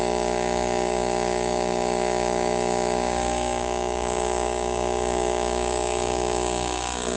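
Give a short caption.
AC TIG welding arc on aluminum plate at 170 amps.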